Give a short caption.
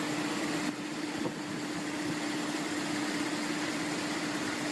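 HDTM-22 3-strand rope making machine running at high speed.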